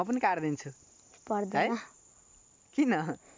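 Insects trilling steadily at a high pitch, with three short spells of a person's voice over it.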